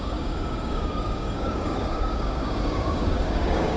Brussels, Métro Louise and further.